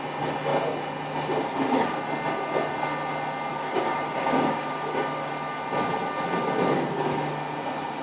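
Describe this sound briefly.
A machine runs steadily as it moves chopped straw along a metal channel, with a constant hum and an irregular rustle and scrape from the straw. A higher whine comes and goes several times.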